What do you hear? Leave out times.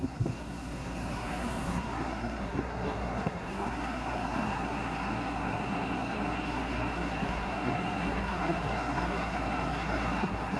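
Bucket truck engine and hydraulics running steadily while the outriggers are worked.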